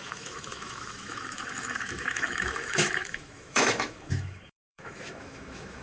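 Milk being poured into a ceramic mug over Horlicks powder: a steady pouring hiss for about three and a half seconds. It is followed by two sharp knocks around two and a half and three and a half seconds in, and a dull thump.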